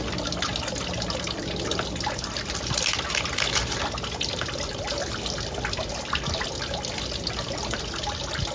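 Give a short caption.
Small stone garden fountain trickling steadily, water running from its spout into the basin.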